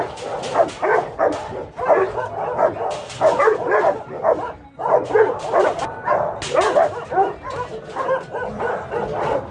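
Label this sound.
dog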